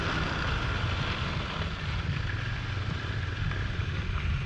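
Snowmobile running steadily at speed, its engine and track a low rumble, with wind buffeting the action camera's microphone.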